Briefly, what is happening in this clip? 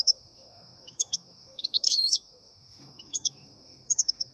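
European goldfinches giving their sharp twittering 'pit-pit' calls.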